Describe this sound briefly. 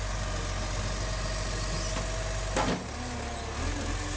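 Garbage truck diesel engines running and driving past, with the engine pitch rising and falling as they pull away and occasional knocks.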